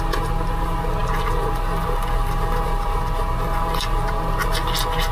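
Toothbrush scrubbing teeth in a few short bursts, mostly in the second half, over a steady hum.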